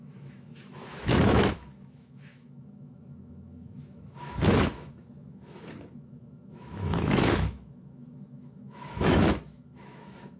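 Small electric motor of a homemade compressor cooling unit running with a steady low hum. Five loud, short thumps or rustles cut across it, about every two to three seconds.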